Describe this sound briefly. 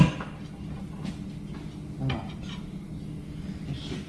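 A hand tire-changing tool clanking and knocking against a wheel rim as a tire is worked onto it.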